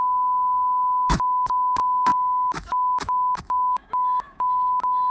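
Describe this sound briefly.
Censor bleep: one steady beeping tone held over a long run of bleeped-out swearing. It cuts out and resumes many times, with a sharp click at each break.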